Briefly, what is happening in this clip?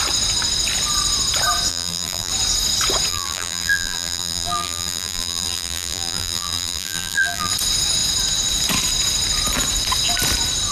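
Night-time tropical forest chorus: insects such as crickets keep up a steady, high-pitched shrill.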